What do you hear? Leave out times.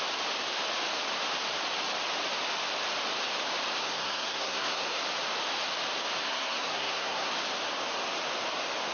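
Mountain waterfall cascading over boulders.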